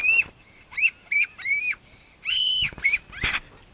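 A young child's high-pitched squealing laughter: a run of short shrieks, with one held longer about halfway through.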